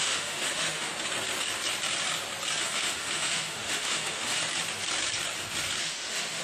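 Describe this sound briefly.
BVM Compacta packaging machine running.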